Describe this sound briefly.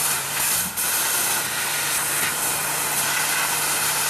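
Fiber laser cutting machine cutting 3 mm stainless steel: a loud, steady hiss of assist gas blowing through the cutting nozzle, over a low steady hum.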